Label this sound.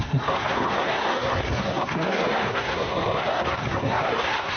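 footsteps in water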